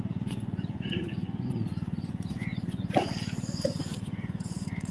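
Low, steady motor drone with a fast, even pulse, with one sharp click about three seconds in.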